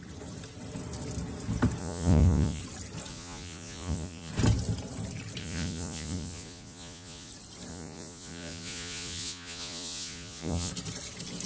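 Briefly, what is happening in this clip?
Tap water running and splashing onto a cast-iron exhaust manifold in a utility sink, rinsing off the Evapo-Rust after its soak.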